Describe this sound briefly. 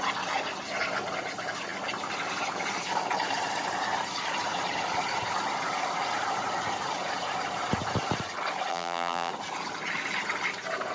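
Swift-Cut CNC plasma cutter's torch cutting quarter-inch steel plate: a steady hiss from the arc.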